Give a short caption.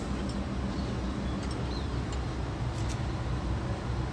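Steady low hum of an idling engine.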